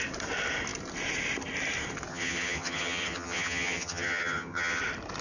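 A cyclist breathing hard in a steady rhythm, about two breaths a second, from the effort of pedalling uphill, with light clicks and rattles from the bicycle.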